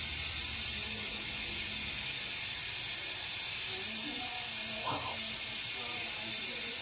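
Steady hiss of steam escaping from a steam radiator's vent valve, which is leaking and defective: the valve keeps venting steam instead of closing.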